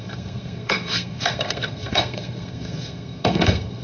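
Stamping and card-making supplies being handled and set down on a desk: a handful of short, sharp clicks and clacks. The loudest comes about two seconds in, and a quick double clack comes near the end.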